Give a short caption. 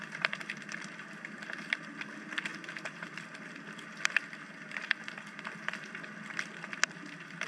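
Underwater ambience picked up by a GoPro during a scuba dive: a steady hiss with irregular sharp clicks and crackles scattered through it.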